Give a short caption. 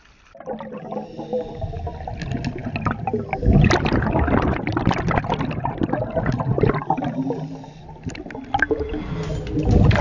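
Scuba regulator exhaust underwater.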